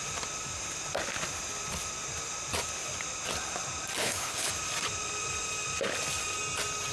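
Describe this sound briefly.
A series of irregular sharp knocks and taps, over a steady high-pitched insect drone.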